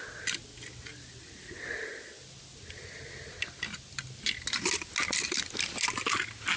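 Small die-cast toy cars being handled: faint at first, then from about halfway a quick run of light clicks and taps as the cars are lifted and knocked against each other.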